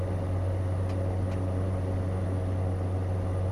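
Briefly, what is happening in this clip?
Cessna 208 Caravan's PT6A turboprop engine and propeller at takeoff power, a steady loud drone heard from inside the cockpit through the takeoff and climb-out.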